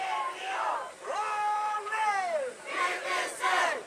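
A crowd of protest marchers shouting slogans together, in repeated long drawn-out calls with short breaks between them.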